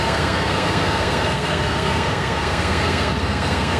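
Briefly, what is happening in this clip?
KiwiRail EF-class electric locomotives.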